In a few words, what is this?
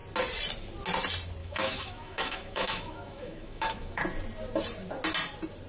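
spoon and plate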